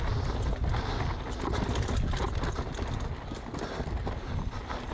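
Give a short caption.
Downhill mountain bike ridden fast down a dry, stony dirt trail: steady wind rush on the microphone over the tyres crunching on loose dirt and gravel, with frequent sharp knocks and rattles from the bike over rocks and bumps.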